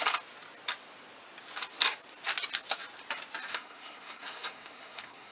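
Irregular clicks and rustles of packaging being handled: a small cardboard product box being opened and its contents taken out. The handling is busiest in the first four seconds and thins out after.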